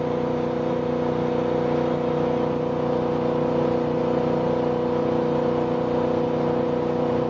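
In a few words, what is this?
boat engine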